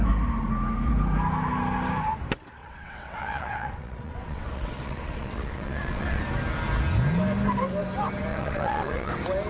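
Car engine running hard with tyres skidding, cut off by a sharp crack about two and a half seconds in, after which the level drops suddenly. Later, voices are heard, and an engine note rises and holds near the end.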